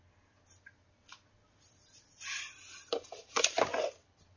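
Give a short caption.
Plush toys being handled and moved by hand.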